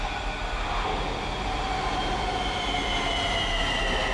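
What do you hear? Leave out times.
A Nuremberg U-Bahn train arriving and braking at an underground platform. Its electric drive whines in several tones that fall steadily in pitch as it slows, over the running rumble of the wheels.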